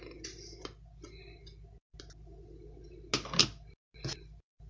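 Screw-top lid of a plastic ink jar being twisted off, with small plastic clicks and a couple of sharp knocks about three and a half seconds in.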